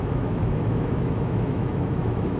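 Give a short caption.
Steady low road and engine rumble inside a moving car.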